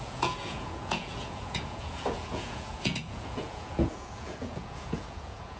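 Metal ladle knocking and scraping against a wok as beaten egg fries in hot oil, over a steady sizzle. The knocks come roughly once or twice a second.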